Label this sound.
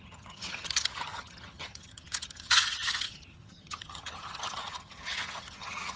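wheel loader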